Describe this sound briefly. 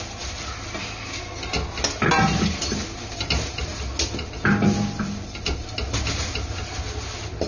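Spoon stirring and scraping through muskmelon seeds roasting in ghee in a steel kadhai, knocking against the pan now and then, over a light sizzle and crackle from the seeds.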